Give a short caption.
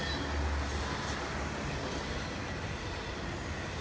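Double-stack intermodal container well cars of a long freight train rolling steadily past close by, with a continuous rumble and the clickety-clack of wheels over rail joints.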